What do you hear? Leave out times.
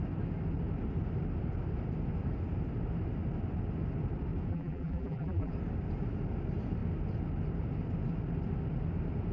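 Airbus A350-900 cabin noise in cruise: a steady, deep rush of airflow and Rolls-Royce Trent XWB engines heard from inside the cabin.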